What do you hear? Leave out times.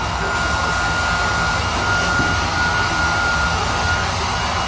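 Small portable electric air pump running steadily as it inflates an inflatable kayak chamber, a steady whine over a blowing hiss.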